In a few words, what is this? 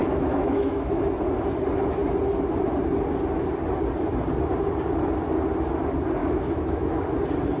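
metro train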